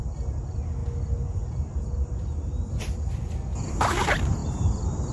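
Steady high drone of insects over a low wind rumble on the microphone, with a short rush of noise about three and a half seconds in.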